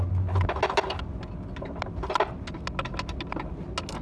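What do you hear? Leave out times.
Irregular light metallic clicks and clinks of bolts being fitted into a Cummins ISX15 water pump housing and turned with a ratcheting wrench.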